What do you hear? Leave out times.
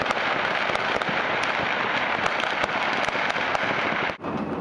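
City-wide barrage of fireworks and firecrackers, countless pops and bangs running together into a dense, unbroken crackle.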